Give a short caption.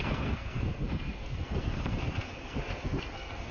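Wind buffeting the microphone of a mountain bike riding fast down a dirt singletrack, with constant knocks and rattles as the bike runs over bumps in the trail.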